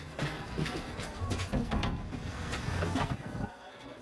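Knocks and rustling as a heavy entrance door is pushed open and someone walks through, over a low rumble; the noise drops off suddenly near the end.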